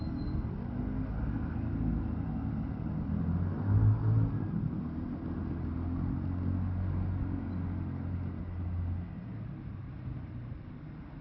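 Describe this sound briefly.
A motor vehicle's engine passing close by on a city street.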